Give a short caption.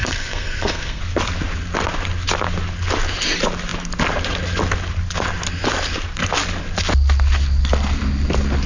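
Footsteps of a hiker walking a dirt forest trail covered in fallen leaves, each step a short crunch or rustle in a steady walking rhythm.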